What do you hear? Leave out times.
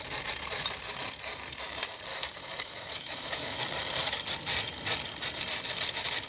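Wilesco D36 model steam roller running under its own steam, its small steam engine and gear drive making a steady, rapid metallic clatter.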